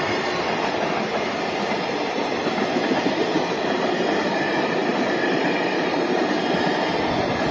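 A JR Freight container train's wagons rolling past, their steel wheels running steadily on the rails.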